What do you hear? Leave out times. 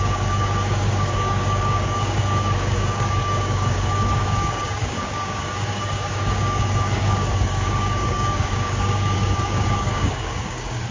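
Ford 289 V8 of a '66 Mustang idling steadily while its ignition timing is checked.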